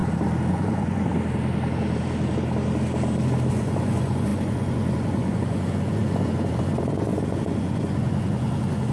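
Cessna 172's piston engine and propeller running steadily, heard from inside the cabin as a constant low drone.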